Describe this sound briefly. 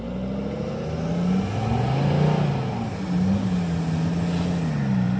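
Off-road SUV's engine revving hard under load.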